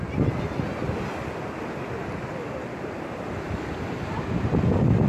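Sea surf washing over black volcanic rocks, a steady rush with wind buffeting the microphone; the surf grows louder about four and a half seconds in.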